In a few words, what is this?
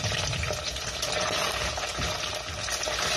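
frying fish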